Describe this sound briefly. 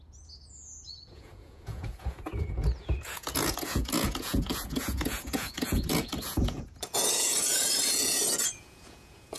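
A small hand-held sharpening stone rubbed in quick, repeated scraping strokes along a large kitchen-knife blade, honing stone over blade.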